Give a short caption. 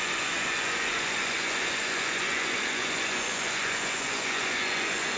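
Angle grinder with a cutting disc running steadily as it cuts through a car's rocker panel. It is biting into a clump of old body filler packed inside the sill rather than sheet steel, throwing up a cloud of dust.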